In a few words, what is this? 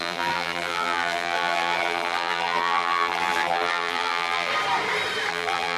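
crowd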